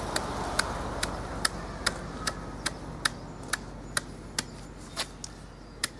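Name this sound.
tamper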